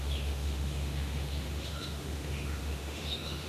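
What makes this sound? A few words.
birds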